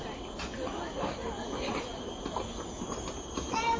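Steady high-pitched drone of forest insects, with faint voices of people underneath and a brief louder voice near the end.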